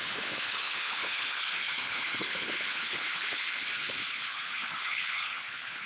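Cars driving on a wet, slushy road: a steady tyre hiss that eases off near the end.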